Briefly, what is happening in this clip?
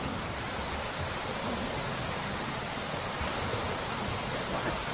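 Steady splashing and churning water from many swimmers doing front crawl in adjacent pool lanes, with small irregular splashes from strokes and kicks.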